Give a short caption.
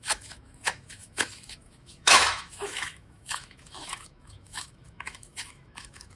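Pink slime worked out of a clear plastic container by hand: irregular sharp clicks and crackles with soft squishing.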